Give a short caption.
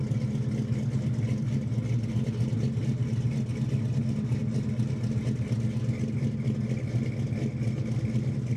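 Chevrolet 468 cubic-inch big-block V8 in a 1970 Chevelle idling steadily through its exhaust, with an even pulse and no revving.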